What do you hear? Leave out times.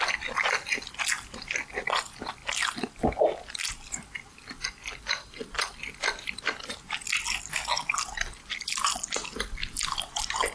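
A person chewing tteokbokki fish cake in spicy sauce close to the microphone: a steady, irregular run of wet, sticky mouth sounds and small clicks.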